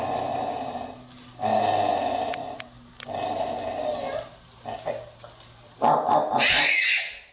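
A man's voice making long, drawn-out animal growls, three in a row, in play as a werewolf. Near the end comes a short, loud, high-pitched cry.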